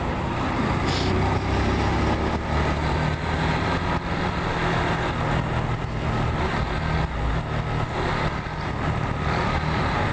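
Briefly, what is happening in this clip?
A small motorcycle's engine running under way in traffic, mixed with wind and road noise on the microphone.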